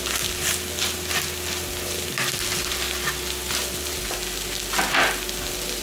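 Omelette sizzling gently in a hot nonstick skillet, with a few light scrapes and taps of a spatula against the pan, the loudest a little over halfway through.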